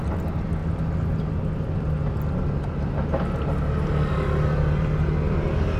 菜園海洋牧場遊客碼頭, Magong City - In the dock
In the dock, Waves and tides, Wind
Zoom H6+Rode NT4
Penghu County, Magong City